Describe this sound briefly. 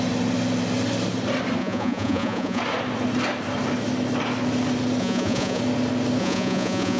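Diesel engine and hydraulics of a Doosan DX300LC tracked demolition excavator running steadily under load, with a few bursts of crunching and cracking as its crusher jaws break concrete and brick.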